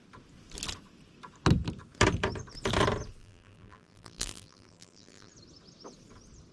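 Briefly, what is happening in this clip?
Knocks and rustling of gear being handled.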